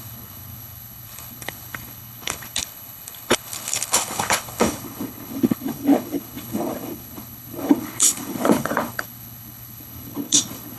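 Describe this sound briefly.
Wiring being handled and pulled apart inside a battery lawnmower as its control circuit board is removed: crinkly rustling of wires and plastic with sharp clicks from spade connectors, in two busy spells.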